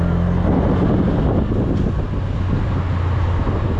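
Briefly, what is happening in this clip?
Small Honda scooter's engine running under the rider.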